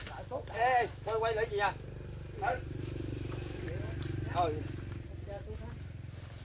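Short bursts of men's voices calling out, over a steady low hum of a small engine running in the background that fades off near the end.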